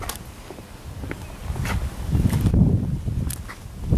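Uneven low rumble of outdoor microphone noise, swelling for a moment past the middle, with a few light clicks.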